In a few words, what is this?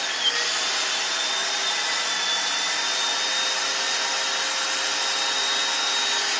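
carpet washer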